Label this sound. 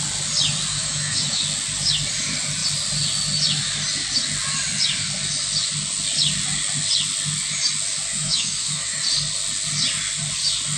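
songbird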